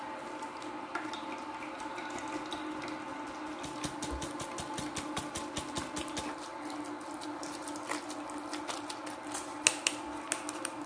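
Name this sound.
juice dripping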